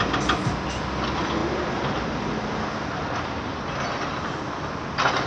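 Steady traffic noise, an even wash of sound, with a fast regular ticking that stops about half a second in and a short louder surge near the end.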